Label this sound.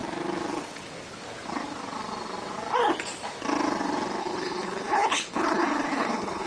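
puppy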